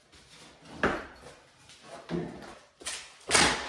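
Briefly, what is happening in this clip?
Wooden boards and a large wood panel knocking, scraping and clattering as they are pulled loose and moved during demolition of a framed-in closet. About eight separate knocks and scrapes.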